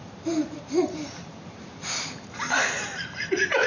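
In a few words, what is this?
laughter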